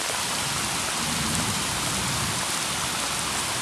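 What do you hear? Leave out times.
Heavy thunderstorm rain pouring down in a steady hiss, with raindrops striking the microphone as fine clicks.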